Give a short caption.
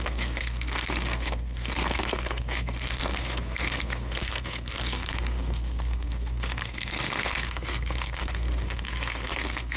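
Clear slime squeezed, folded and stretched between the fingers, giving a dense run of fast crackles and pops that swell and ease with each squeeze.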